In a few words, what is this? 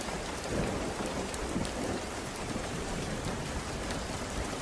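rain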